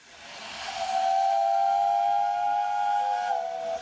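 A steam whistle blowing one long note over a hiss of steam. The hiss swells up from silence in the first second, the whistle then sounds steadily for about two and a half seconds, and it drops slightly in pitch just before it stops.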